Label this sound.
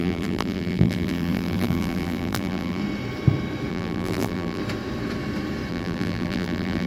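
vehicle engine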